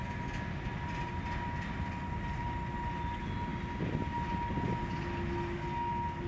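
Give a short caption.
CN freight train of hopper cars rolling past, a steady heavy rumble of wheels on rail.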